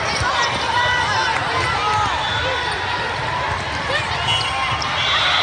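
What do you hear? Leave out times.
Busy volleyball hall ambience: many overlapping voices of players and spectators, with volleyballs being hit and bouncing on the courts.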